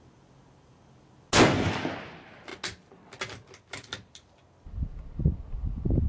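A single shot from a Type 99 Arisaka rifle (7.7 mm) about a second in, its sharp report fading away over about a second, followed by a run of sharp clicks. Toward the end there is low, irregular rumbling.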